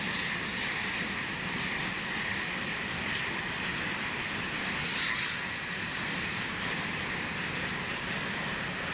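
Steady, loud rushing and rumbling noise of a vehicle travelling along a road: road and wind noise, unchanging throughout.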